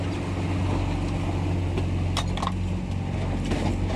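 Small boat's outboard motor running steadily under way, with water rushing against the hull in a heavy swell. A couple of short knocks come about two and a half seconds in.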